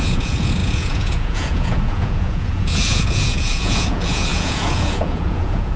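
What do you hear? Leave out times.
Twin outboard motors running steadily under way, with wind and water rushing past the hull.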